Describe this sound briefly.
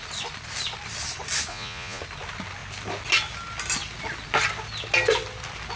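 Chickens clucking.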